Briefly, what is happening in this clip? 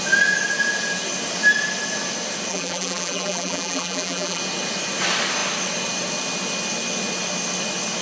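Bubble film machine running: a steady mechanical hum of motors and rollers with a constant high whine.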